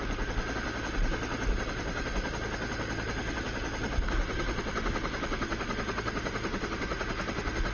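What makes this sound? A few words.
helicopter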